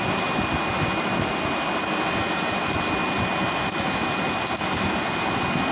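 Homemade IGBT electro-fishing inverter giving a steady electrical hum and hiss with a thin, constant high-pitched whine, broken by a few faint short clicks.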